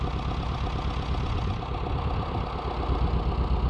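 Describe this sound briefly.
Diesel farm tractor engine running while it pushes manure through a barn.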